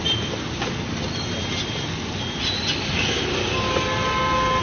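Steady low rumble of street traffic, with a few light knocks of a knife on a wooden chopping board. A faint held tone sounds near the end.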